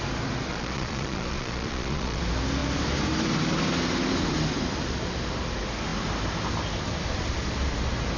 Boulevard Saint Germain - Traffic cop Boulevard Saint Germain
Traffic with traffic cop Boulevard Saint Germain, Paris.